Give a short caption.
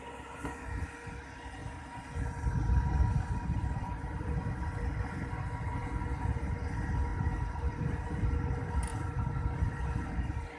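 A sharp click as the home-built 5.1 MOSFET amplifier is switched on.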